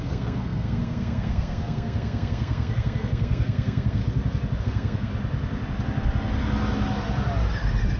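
Motorcycle engine idling with a steady low pulse. Near the end a second engine's pitch swings up and down.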